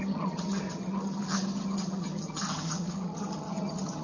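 Foil wrapper of a baseball card pack crinkling and tearing in short scrunches as it is pulled open by hand, over a steady low hum.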